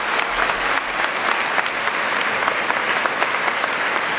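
Audience applauding: many hands clapping together in a steady, dense applause.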